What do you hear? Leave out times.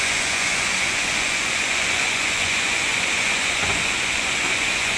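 Large waterfall plunging onto rocks and into the stream below: a steady, unchanging rush of water.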